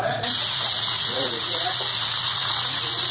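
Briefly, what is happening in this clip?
Metal spatulas clacking and tapping on a teppanyaki griddle.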